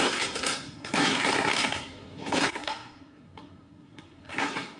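A plastic compartment lunch box with water inside is shaken in several bursts, its contents rattling and clinking. It is being shaken to test whether it is leak-proof.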